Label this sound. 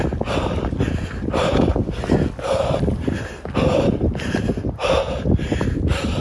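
breathing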